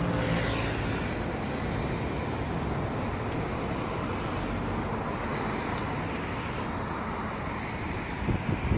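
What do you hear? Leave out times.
Steady road traffic noise, an even rushing hum with uneven surges.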